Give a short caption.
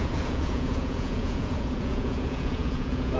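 Freight cars of a Norfolk Southern local, covered hoppers, rolling past on jointed track and receding, with a steady low rumble.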